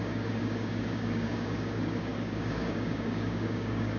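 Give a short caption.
Steady mechanical hum with a low drone, like a ventilation fan running, unchanged throughout.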